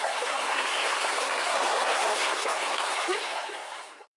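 Running stream water burbling and splashing. It swells to its loudest about halfway, fades, and cuts off near the end.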